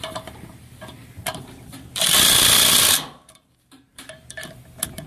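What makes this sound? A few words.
impact driver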